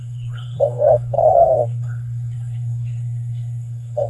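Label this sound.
dove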